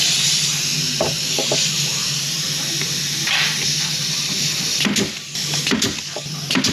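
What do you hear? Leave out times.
Senco pneumatic pin nailer firing pins into a wooden cabinet box.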